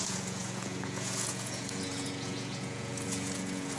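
Rustling and scattered small clicks from a handheld camera being moved around, loudest right at the start, over a steady low hum.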